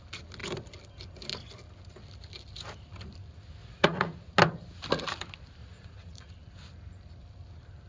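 Fish being filleted with a knife and handled on a ridged plastic truck-bed liner: scattered scrapes and light clicks, with three sharp knocks on the plastic about halfway through, over a low steady rumble.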